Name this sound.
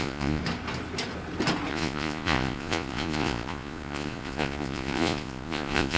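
hydraulic breaker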